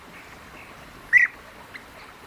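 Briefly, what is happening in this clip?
European bee-eaters calling.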